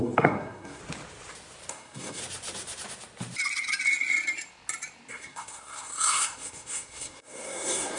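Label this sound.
wire wheel brush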